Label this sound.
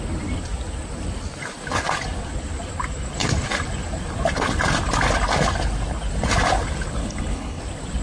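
plastic bag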